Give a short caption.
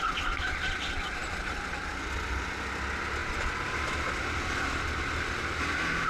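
Go-kart engine heard onboard, revving up and dropping back again and again as the kart is driven through a lap's straights and corners, over a steady low rumble.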